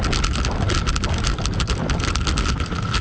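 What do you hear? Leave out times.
Voodoo Bizango hardtail mountain bike running fast down a dirt trail: steady tyre and wind noise on the camera microphone, with frequent sharp clicks and rattles as the bike bumps over the ground.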